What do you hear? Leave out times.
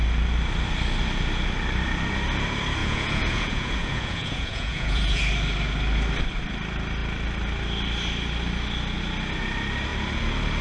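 Indoor go-kart running at speed, its motor heard steadily from an onboard camera.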